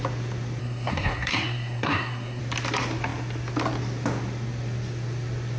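Hard plastic clicks and knocks as Philips defibrillator paddles are handled: a cluster of sharp taps through the middle, loudest twice near the start of it, over a steady low hum.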